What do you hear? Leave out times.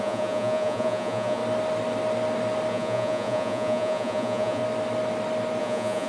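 Steady whir of running computer equipment's cooling fans, with a constant high hum tone over it.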